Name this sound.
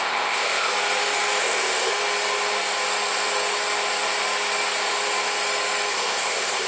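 electric fan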